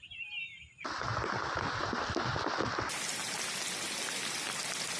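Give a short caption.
Rain falling on bare rock and scrub.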